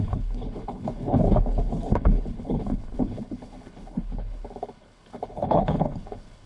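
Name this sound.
fish splashing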